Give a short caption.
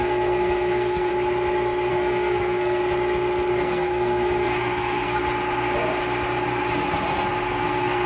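Weston Pro Series #12 electric meat grinder (0.75 HP) running its cuber/tenderizer attachment, a steady motor hum at an even pitch, as venison and elk steaks are fed through the blades.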